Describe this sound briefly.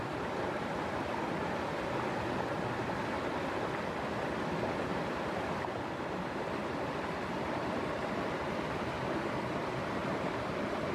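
Rushing water of a rocky stream running over stones.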